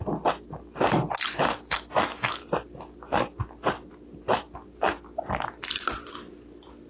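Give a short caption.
Close-up crunchy chewing of fresh napa cabbage kimchi (baechu geotjeori).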